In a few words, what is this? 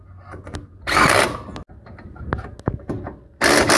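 power tool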